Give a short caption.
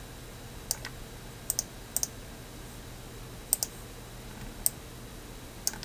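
Computer mouse and keyboard clicks, irregular and sharp, scattered over a steady low hum.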